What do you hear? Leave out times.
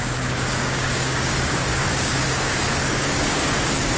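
Onboard sound of an RC model airplane's motor and propeller running hard under heavy wind rush on the camera's microphone.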